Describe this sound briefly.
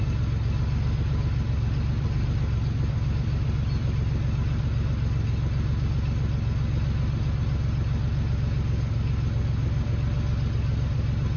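1977 Porsche 930 Turbo's air-cooled, turbocharged 3.0-litre flat-six idling steadily as it warms up after a cold start, heard from behind the car at the exhaust.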